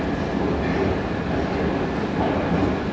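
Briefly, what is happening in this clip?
Metro station escalator running, heard from on its moving steps: a steady mechanical rumble and clatter with a faint, steady high whine.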